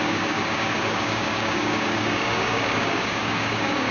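Engine of a fire brigade aerial platform truck idling steadily, a constant low hum.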